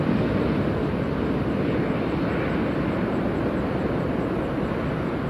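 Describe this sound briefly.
Jet engine noise from a landing Airbus A380-861's four Engine Alliance GP7200 turbofans, a steady rushing roar heard from a distance that slowly fades as the airliner settles onto the runway.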